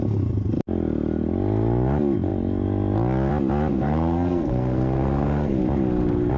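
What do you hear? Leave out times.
Pit bike's small single-cylinder engine ridden along a track, revving up and dropping back again and again as the rider accelerates and shifts, heard from a helmet-mounted camera with wind noise.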